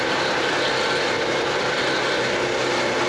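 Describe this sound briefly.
1982 Kenworth K100 cabover's diesel engine idling steadily, loud and close, with no revving.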